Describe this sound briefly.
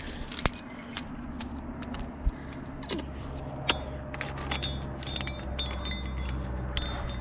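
A trad climbing rack of cams and carabiners clinking and jingling as the climber jams up a granite crack and places a cam, with scattered metallic clicks and scuffs, over a low steady rumble.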